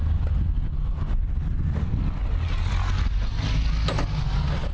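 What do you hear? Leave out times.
Wind buffeting the microphone on an open airfield: a steady, gusting low rumble.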